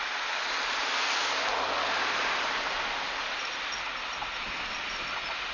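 Passenger coaches of a steam-hauled train rolling along the track, a steady rushing noise that swells a little about one to two seconds in.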